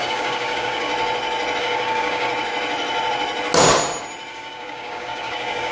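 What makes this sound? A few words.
hammer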